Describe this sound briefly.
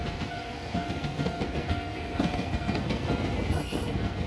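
Japanese level-crossing warning bell ringing continuously. A Nankai 9000 series electric train passes through at speed.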